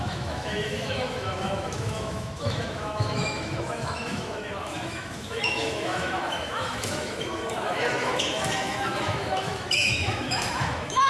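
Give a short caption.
Floorball play in a sports hall: footsteps and thuds on the court floor, clacks of sticks, and players calling out to each other.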